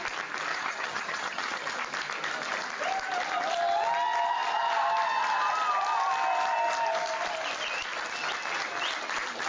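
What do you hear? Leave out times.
Audience applauding steadily and at length.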